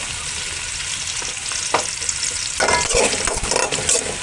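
Garlic, onion and ginger sizzling in hot oil in an aluminium pot while a metal spoon stirs and scrapes them. A few sharp clinks of the spoon against the pot, mostly in the second half.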